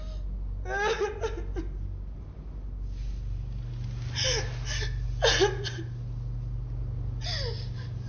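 A woman sobbing and weeping in three short bouts of gasping, broken cries.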